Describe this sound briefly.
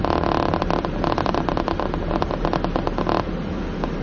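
A dense, fast crackling rattle from inside a moving car over rough city pavement, over a low steady road and engine rumble.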